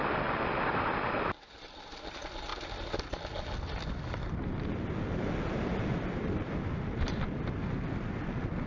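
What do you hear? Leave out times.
Steady rush of airflow over the onboard camera microphone of a model glider being towed in flight.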